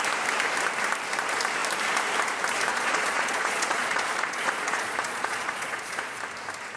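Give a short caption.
Audience applauding.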